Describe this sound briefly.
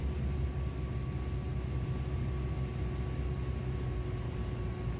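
Single-engine propeller plane's engine and propeller heard from inside the cockpit, a steady drone at low power during the landing.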